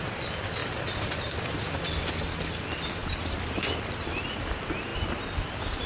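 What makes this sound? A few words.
bird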